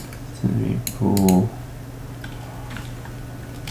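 Computer mouse and keyboard clicks: a handful of sharp single clicks spaced irregularly, over a low steady electrical hum.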